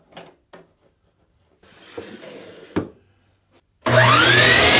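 Hitachi miter saw switched on about four seconds in, its motor whining up to speed with a steady hum. Before that, a few light wooden knocks and a click as the board is handled.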